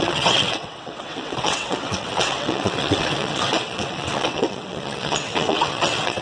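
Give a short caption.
Indian Railways passenger coaches rolling past close by at speed: a steady rumble of steel wheels on rail, broken by repeated sharp clicks as the wheels cross rail joints.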